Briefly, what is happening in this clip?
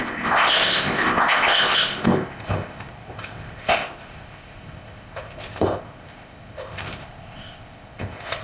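Dishes and cutlery clinking and knocking now and then.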